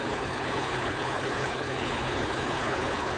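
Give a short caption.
Giant hydraulic mining excavator's diesel engine running loudly and steadily.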